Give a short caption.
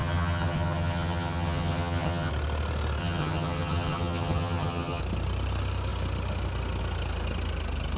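Farmtrac 50 tractor's diesel engine labouring under a full trolley of sand on a climb, its pitch sagging.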